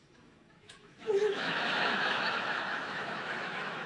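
Stand-up comedy audience laughing: after about a second of quiet, the crowd's laughter starts suddenly and carries on steadily, fading only slightly.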